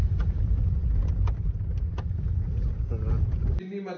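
Steady low rumble of a car being driven, heard from inside the cabin, with scattered light clicks and knocks. It cuts off abruptly near the end.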